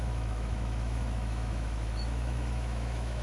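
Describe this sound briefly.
Diesel engine of a small excavator running steadily at idle, with water rushing along a freshly dug drainage ditch.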